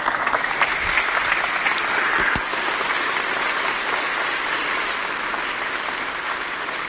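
A large audience applauding in a standing ovation, the dense clapping holding steady and easing a little after the first few seconds.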